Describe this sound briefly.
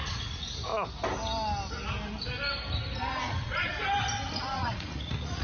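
Basketballs bouncing on a hardwood gym floor during a game, with indistinct calls from players and spectators echoing in the large hall.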